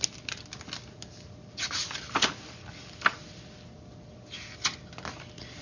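Hardcover picture book being handled and its pages turned: faint scattered taps and paper rustles, with a sharper click about halfway through.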